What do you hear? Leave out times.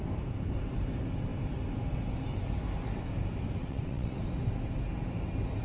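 Taiwan High Speed Rail 700T train running at speed, heard from inside the passenger cabin: a steady low rush of running noise with a faint high whine above it.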